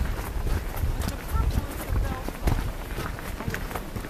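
Footsteps on a gravel trail, heard as a run of short clicks, with wind rumbling on the microphone.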